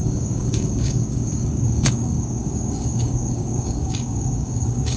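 Crickets trilling steadily in one continuous high-pitched tone over a low steady hum, with a few faint sharp clicks scattered through, the clearest about two seconds in.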